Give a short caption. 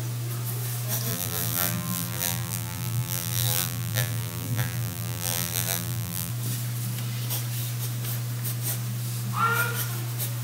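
Pencil sketching on paper: short scratchy strokes that come and go, over a steady low hum.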